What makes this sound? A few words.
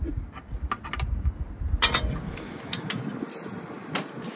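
embers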